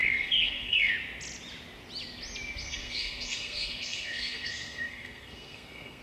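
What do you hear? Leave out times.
Birds chirping in short, repeated bursts over faint outdoor ambience.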